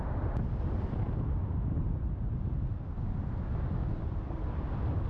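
Wind buffeting the microphone of a camera on a moving bicycle, a steady low rumble, with a single sharp click about half a second in.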